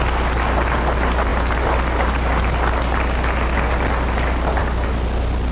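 Applause from the people present, a dense patter of hand claps that thins out near the end.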